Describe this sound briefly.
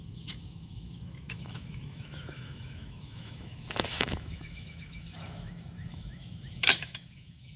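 Sharp metallic clacks of a plunger-type pool gate latch and a chain-link gate being worked.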